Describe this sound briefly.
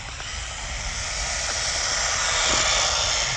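HBX Haiboxing 16890SA 1/16-scale electric RC truck on a 3S battery making a full-throttle speed run on asphalt: electric motor whine and tyre hiss.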